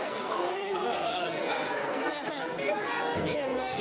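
Overlapping chatter of several voices in a large room, with no single clear speaker.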